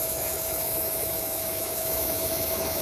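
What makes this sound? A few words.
hiss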